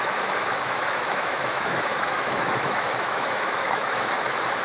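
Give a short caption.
Water from a small man-made rock waterfall falling over ledges and splashing into a shallow pool, a steady rushing that does not change.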